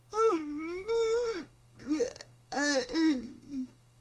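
A woman with athetoid cerebral palsy vocalizing in drawn-out, open-mouthed voice sounds that glide in pitch: her attempt at speech, made hard to understand by the condition. There are several sounds, the first over a second long.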